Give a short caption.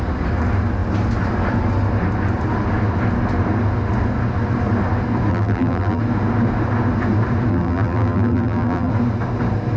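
Hakodate city tram running along the street, heard from inside the passenger car: a steady low hum with rolling noise from the rails.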